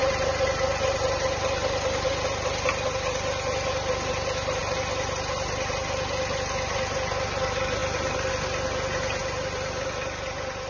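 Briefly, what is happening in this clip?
Massey Ferguson 240 tractor's three-cylinder diesel engine running at a steady speed while driving a water pump by a long flat belt, with a steady hum over the engine noise.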